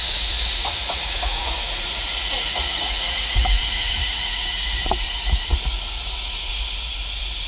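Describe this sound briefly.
A loud, steady air hiss from a Class 390 Pendolino electric train standing at the platform.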